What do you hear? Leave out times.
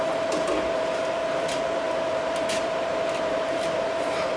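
A steady, even hum.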